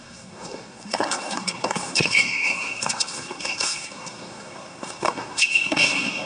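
A tennis rally on a hard court: sharp racket strikes and ball bounces a second or so apart, with short squeaks of tennis shoes on the court twice. Crowd noise swells up near the end.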